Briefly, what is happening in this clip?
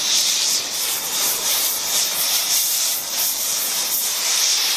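Hand-held gas torch burning with a loud, steady hiss as it heats a vise-clamped stack of quarters for a mokume gane billet.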